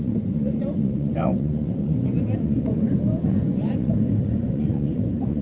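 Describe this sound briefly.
Voices of boys calling out during a football game over a steady low rumble.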